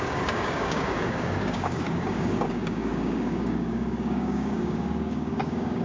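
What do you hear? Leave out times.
Motorhome driving, heard from inside the cab: a steady engine and road noise.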